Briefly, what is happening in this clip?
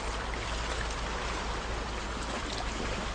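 Sea washing and surging against the rocky shore, a steady wash with brief swells, over a low rumble of wind on the microphone.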